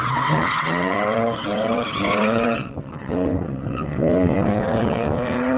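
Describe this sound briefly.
BMW drift car's engine revving hard in repeated rising sweeps as the car slides sideways, with its tyres squealing.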